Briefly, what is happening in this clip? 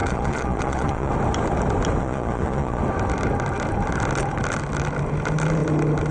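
Riding noise from a camera mounted on an electric bike: steady wind and tyre rumble with frequent knocks and rattles over rough pavement.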